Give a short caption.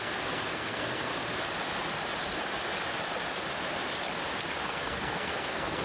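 Steady rush of a waterfall and the rocky stream below it.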